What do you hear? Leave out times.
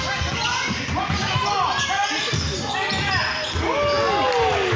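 Basketball game play in a large, echoing gym: the ball bounces on the court floor as players dribble and run, with many short squeaks from sneakers and voices calling out across the hall.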